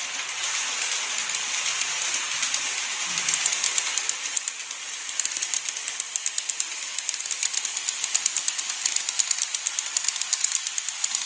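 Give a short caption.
KATO N-scale model trains running along a plastic viaduct track: a fast, dense clicking of small wheels over the rail joints over a steady high hiss.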